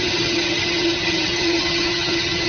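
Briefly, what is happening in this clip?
A steady mechanical drone: an even rushing noise with one constant humming tone under it, unchanging in level.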